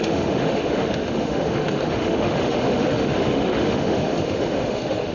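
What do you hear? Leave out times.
Wind rushing over the camera and bicycle tyres rolling on a dirt trail during a fast mountain-bike ride, swelling and easing with speed, with scattered small rattles and clicks from the bike.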